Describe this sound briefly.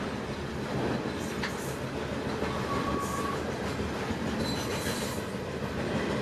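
Freight train rolling along, heard from the open end of a freight car: a steady running noise of steel wheels on rail, with occasional sharp clanks.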